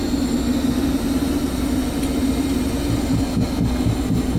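Roborock Q Revo robot vacuum running on carpet with a steady hum. In the second half, soft low pulses come about five a second.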